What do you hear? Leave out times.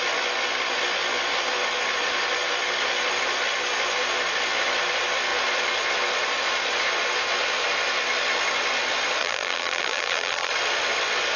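Rock drill of a DT1-14 face drilling rig boring into a rock face: a loud, steady drilling noise with no breaks.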